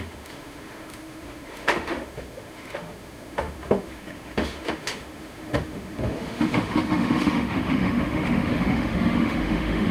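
A few sharp clicks, then a train running past on the line from about five and a half seconds in, its wheels on the rails growing into a steady loud rumble.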